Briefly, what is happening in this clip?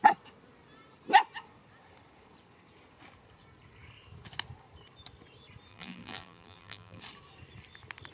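Dogs barking in short, pitched barks.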